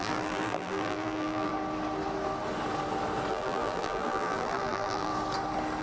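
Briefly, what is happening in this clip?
Volumetric concrete mixer truck running with a steady mechanical hum.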